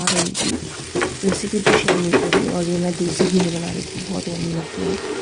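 Wooden spatula stirring and scraping instant noodles and vegetables in a non-stick frying pan, with irregular scrapes over steady sizzling as the food fries.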